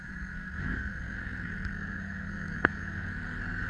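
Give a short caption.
1962 Corvette's 327 V8 pulling under acceleration.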